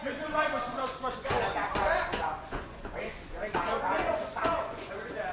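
Voices from the crowd and corners around the cage calling out and shouting during the bout.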